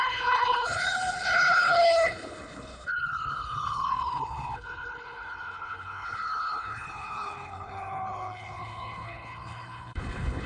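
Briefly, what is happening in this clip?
Emergency vehicle sirens wailing, their pitch falling in long slow glides, across several short cuts.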